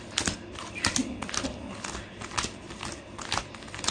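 Foil Pokémon booster pack wrappers crinkling as a stack of packs is handled and sorted by hand, a run of irregular light crackles.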